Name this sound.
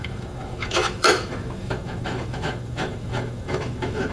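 screwdriver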